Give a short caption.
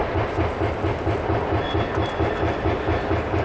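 Heavy diesel machinery running, mostly a steady engine noise.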